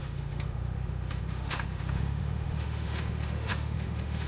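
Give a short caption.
Tractor diesel engine running steadily while pulling a sensor-arm in-row orchard hoe through the soil, with frequent sharp clicks and knocks from the working implement.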